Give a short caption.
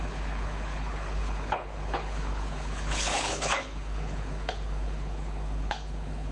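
Ceramic cups and a stainless steel milk pitcher clinking and knocking on a countertop, a few scattered strikes.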